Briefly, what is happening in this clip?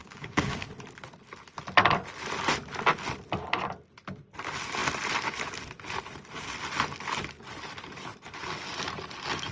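Plastic bubble mailer being crinkled and torn open by hand.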